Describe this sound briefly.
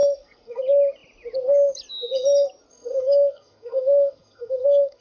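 Ruddy ground dove cooing.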